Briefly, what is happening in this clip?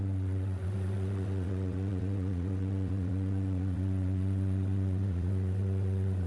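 Propeller aircraft's engines droning steadily, heard inside the cabin: a loud low hum with several pitched overtones that drift slightly against each other.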